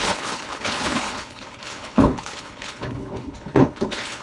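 Clear plastic wrapping crinkling as it is pulled off a tripod, followed by two sharp knocks, about two seconds in and near four seconds.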